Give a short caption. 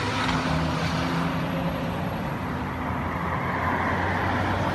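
Front-loader garbage truck's diesel engine running as it drives away and accelerates, the engine note stepping up and down with gear changes.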